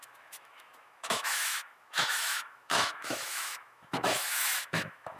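Floor squeegee scraping across a wet concrete floor in a run of about six short strokes, starting about a second in.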